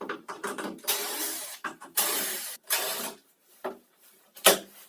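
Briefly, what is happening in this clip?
A cordless drill driving screws into a plywood cabinet panel, in short irregular spurts, along with scraping and rubbing of wood between them.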